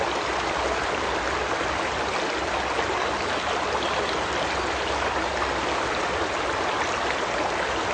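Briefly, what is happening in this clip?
A creek flowing, a steady, unbroken rush of running water.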